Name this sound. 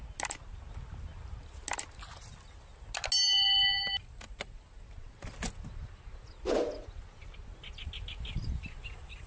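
boat pole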